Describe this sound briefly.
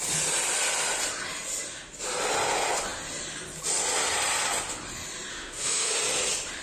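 A latex party balloon being blown up by mouth.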